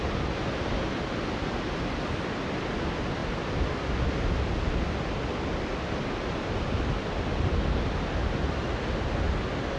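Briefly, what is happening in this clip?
Steady noise of rough, breaking surf and strong wind, with gusts of wind buffeting the microphone now and then.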